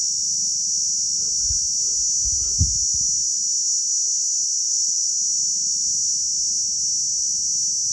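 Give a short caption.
Steady, high-pitched chorus of insects over a low rumble.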